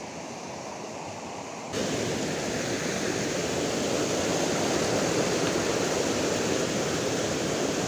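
Stream water rushing over rocks: a steady wash of noise that jumps abruptly louder about two seconds in.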